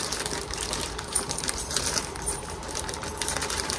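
Plastic packaging crinkling and crackling as it is torn open by hand, a steady stream of small crackles.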